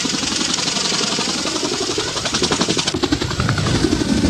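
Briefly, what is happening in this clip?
Twin-rotor CH-47 Chinook helicopter running close by, its rotors making a rapid, continuous beat.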